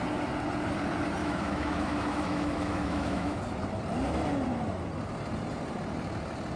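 Heavy boom truck's engine running as it drives slowly past, with a steady engine note and a brief rise and fall in pitch about four and a half seconds in.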